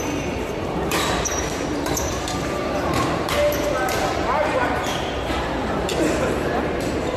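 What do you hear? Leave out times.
Badminton rally: racket strings repeatedly striking a shuttlecock in quick exchanges, with short sneaker squeaks on the court floor, echoing in a large hall. Background voices run underneath.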